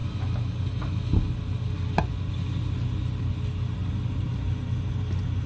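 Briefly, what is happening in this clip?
John Deere 952 combine harvester running steadily as it cuts grain, a low, even drone.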